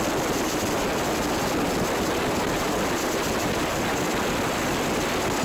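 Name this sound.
wind noise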